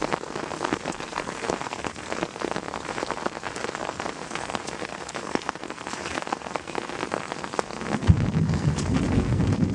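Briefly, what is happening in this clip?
Steady crackling hiss throughout.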